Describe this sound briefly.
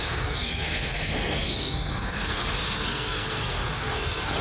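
Aerosol spray-paint can hissing as paint is sprayed onto a wall in one long continuous stroke.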